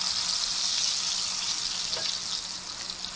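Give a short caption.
Chicken nuggets sizzling as they fry in hot oil in a pan, a loud steady hiss.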